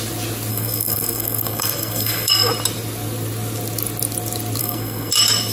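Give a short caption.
Tamarind pulp poured and scraped from a bowl into a clay pot of boiled red beans, with four sharp clinks of crockery against the pot, over a steady low hum.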